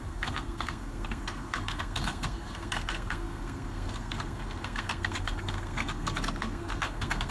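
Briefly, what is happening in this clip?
Typing: irregular runs of quick clicking taps with short pauses between them, over a low steady hum.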